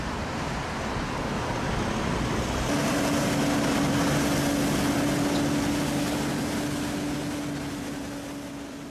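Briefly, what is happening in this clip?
City street traffic noise, a steady wash of passing vehicles.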